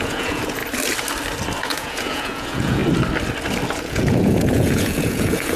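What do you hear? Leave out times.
Giant Trance E+ Pro 2 electric mountain bike ridden along a dirt singletrack: rolling tyre noise on the dirt.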